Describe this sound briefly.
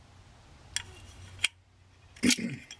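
Sharp metallic clicks and clinks at irregular intervals as a reassembled Rochester Monojet one-barrel carburetor is handled and its linkage worked.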